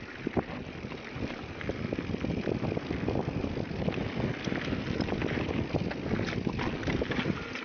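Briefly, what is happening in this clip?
Mountain bike riding down a dirt forest trail: a steady rush of tyre and riding noise with many small knocks and rattles from the bike over bumps and roots.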